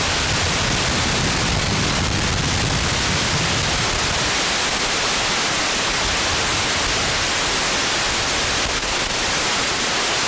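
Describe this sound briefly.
Whine of a Traxxas 4x4 Slash VXL RC car's brushless motor and drivetrain, its pitch rising and falling with the throttle.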